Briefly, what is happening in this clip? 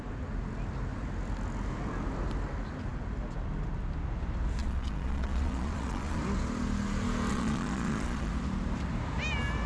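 Stray cats meowing.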